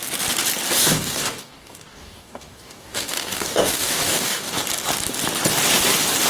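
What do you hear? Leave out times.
A cardboard shipping box being opened and unpacked by hand: a serrated knife slitting the packing tape, cardboard flaps pushed back, and a clear plastic bag crinkling and rustling as the backpack inside is handled and pulled out. The rustling comes in irregular bursts, with a few quieter pauses.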